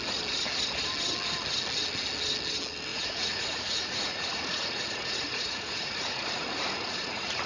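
Spinning reel being cranked steadily to retrieve a hairtail lure, its gears and rotor giving a quick, even mechanical ticking.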